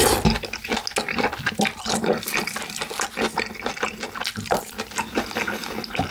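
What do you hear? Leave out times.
Close-miked eating sounds.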